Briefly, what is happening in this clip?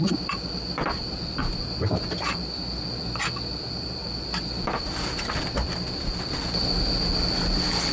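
Light clicks and taps of a ladle and utensils against a frying pan as pancake batter is poured and spread, over a steady high-pitched tone.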